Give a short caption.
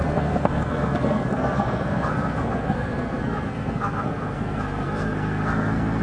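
Kawasaki Z1000's inline-four engine running steadily through a newly fitted 4-into-1 aftermarket exhaust, with the baffle insert in, while the bike is ridden at a moderate, even pace.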